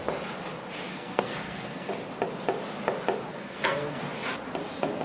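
Handwriting on a writing surface: a run of irregular sharp taps and short scratching strokes.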